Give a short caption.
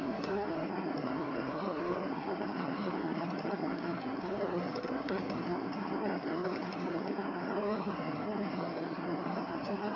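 Steady cabin noise of a Boeing 737 taxiing, heard from a window seat over the wing: the even rush and rumble of the engines at taxi power and the airframe rolling, with a few faint clicks.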